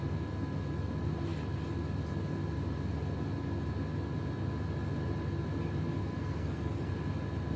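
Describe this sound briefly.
Steady mechanical room hum: a low, even drone with two faint steady whining tones above it, unchanging throughout.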